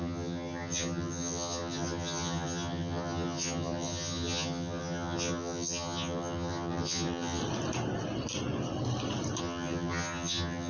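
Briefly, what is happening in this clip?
Close-up eating sounds of boiled corn on the cob: irregular sharp crunches and clicks as kernels are bitten and pulled off, with wet chewing, over a steady low background hum.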